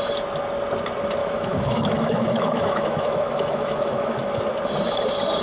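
Underwater sound of a scuba diver breathing through a regulator. A short inhalation hiss comes near the start and again near the end, and a rumble of exhaled bubbles comes about one and a half seconds in. Under it run a steady faint hum and scattered small clicks.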